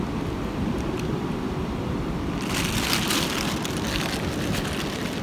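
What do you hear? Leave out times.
Steady outdoor rushing noise, like wind or rain.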